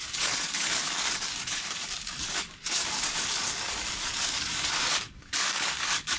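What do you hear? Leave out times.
Irregular crinkling and rustling, as of material being handled, broken by several sudden short gaps.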